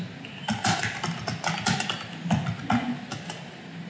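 Computer keyboard being typed on: a run of quick, irregular keystrokes entering a short phrase.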